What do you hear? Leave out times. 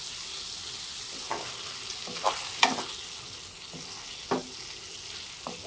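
Chicken and broccoli sizzling steadily in a frying pan.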